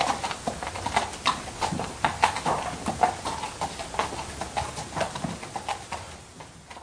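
A horse's hooves clip-clopping in a slow, irregular beat, growing fainter and fading away near the end.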